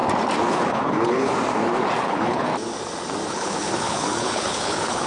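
A Skoda Kodiaq SUV driving slowly over cobblestones, a steady rush of tyre and engine noise, beginning about two and a half seconds in after a stretch of street noise with a few light clicks.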